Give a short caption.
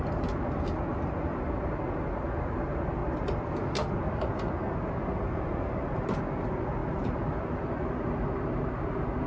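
Steady rushing cabin noise of a Boeing 747-8 at cruise: airflow and engine noise heard inside the cabin. Scattered light clicks and taps sound over it.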